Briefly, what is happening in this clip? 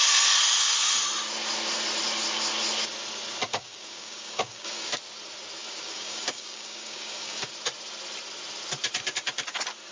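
A steel hammer repeatedly strikes a Japanese chisel that is chopping into a timber beam to cut the female side of a kabuto-ari (helmet dovetail) joint.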